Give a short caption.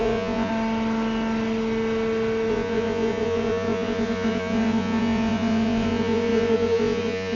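Hydraulic baler's electric motor and hydraulic pump running, a steady humming whine with a strong even pitch.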